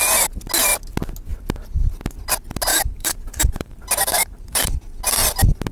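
Hands working small plastic parts on a quadcopter frame: short, irregular scraping and rubbing sounds, about half a dozen brief bursts.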